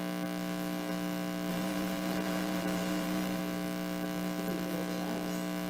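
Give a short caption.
Steady electrical hum made of several fixed tones.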